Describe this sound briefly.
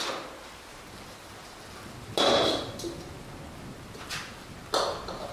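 Hammer blows on steel.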